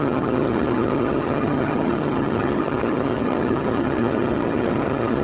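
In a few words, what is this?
jet aircraft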